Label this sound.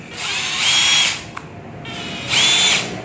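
impact driver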